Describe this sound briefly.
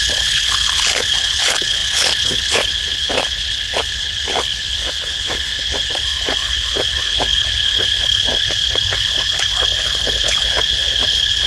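Insects chirring steadily in two high, unbroken tones, with scattered short clicks and crunches of someone eating by hand.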